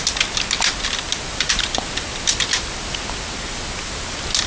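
Typing on a computer keyboard: irregular key clicks, a few strokes at a time with short pauses between them.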